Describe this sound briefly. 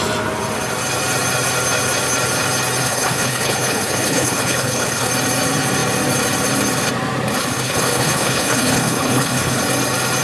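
Abrasive work on metal.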